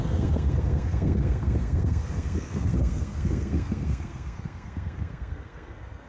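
Wind buffeting the microphone: a gusty, uneven low rumble that dies away about five or five and a half seconds in, leaving a faint steady hiss.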